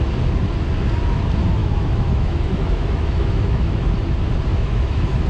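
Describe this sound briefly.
Steady wind buffeting on the microphone and the rumble of mountain bike tyres rolling on asphalt at riding speed.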